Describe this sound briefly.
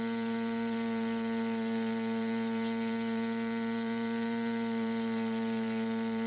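Fox .50 two-stroke model engine, converted to diesel with a Davis head, running at high speed on a 14x6 APC propeller: a loud, steady buzz.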